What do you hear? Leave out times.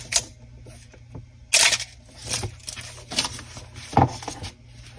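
A Canon AE-1 35 mm film SLR and its strap being handled and turned over in the hands.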